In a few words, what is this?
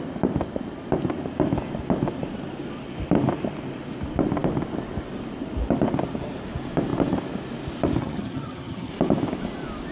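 fireworks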